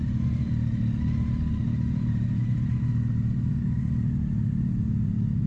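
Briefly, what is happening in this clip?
Suzuki Hayabusa and Ducati Multistrada motorcycle engines running steadily as the bikes pull away at low speed, a loud, even, low-pitched engine sound.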